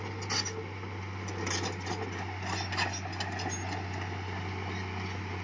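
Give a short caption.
Diesel engine of heavy earthmoving equipment running steadily, with scattered metallic clanks and knocks.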